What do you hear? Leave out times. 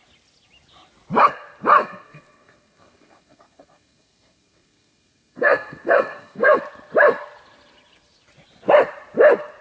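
Golden cocker spaniel barking, frightened of cardboard cutouts of animals: sharp single barks in bursts of two to four.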